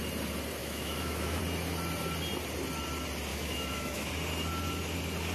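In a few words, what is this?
reversing alarm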